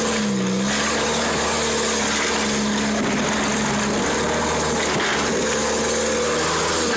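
Car engine revving under load, its pitch dipping about half a second in and climbing again, then rising and falling with the throttle. Over it is a loud, steady rushing noise.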